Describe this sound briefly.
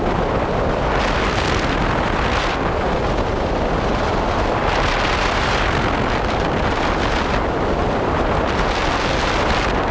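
Freefall airflow blasting across a skydiver's camera microphone.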